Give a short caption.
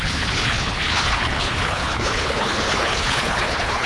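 Ocean waves washing and sloshing, with wind buffeting the microphone in a steady low rumble.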